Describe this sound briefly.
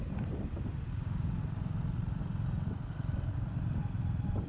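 Motorcycle engine running steadily at riding speed, heard from a moving motorcycle as a continuous low rumble.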